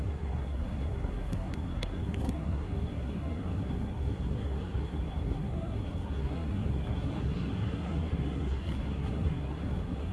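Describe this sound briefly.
Steady low rumble of a twin-engine UPS Airbus A300 freighter's jet engines passing high overhead.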